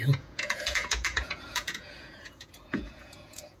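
Ice cubes dropped into a plastic glass of sattu drink, clinking against the glass and a steel spoon in a rapid run of small clicks for about two seconds. A few sparser ticks follow, then a single low knock about three seconds in.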